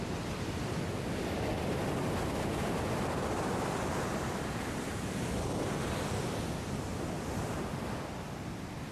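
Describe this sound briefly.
Sea surf breaking on a shore.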